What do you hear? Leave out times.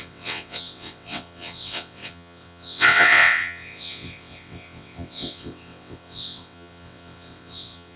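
Ground cardamom being sifted through a stainless-steel mesh strainer.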